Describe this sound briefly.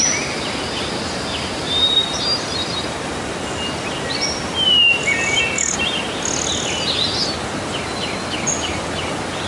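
Birds chirping and calling in short high notes over a steady outdoor background.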